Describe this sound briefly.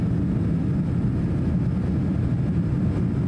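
Steady cabin noise inside a Boeing 787-8 airliner climbing out after takeoff: the even, low rumble and rush of its GEnx turbofan engines and the airflow over the fuselage, unchanging throughout.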